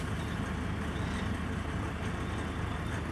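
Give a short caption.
Diesel semi truck engine running steadily at low speed as the tractor and lowboy trailer creep forward.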